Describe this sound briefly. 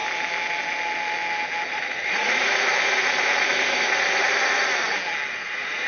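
Corded electric drill running under load as its bit bores through the plate on an outboard motor's lower unit.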